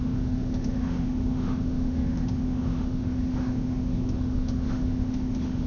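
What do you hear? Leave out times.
Steady low electrical hum with one constant tone, under a scattering of faint clicks from a computer mouse.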